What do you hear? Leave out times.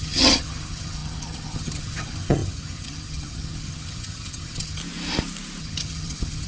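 Tomahawk steak sizzling on a charcoal grill grate over hot coals.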